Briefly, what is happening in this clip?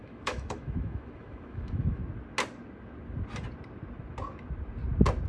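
Plastic ARGB controller box clicking and tapping against the steel PC case as it is set in place on its magnet. There are about six irregular sharp clicks.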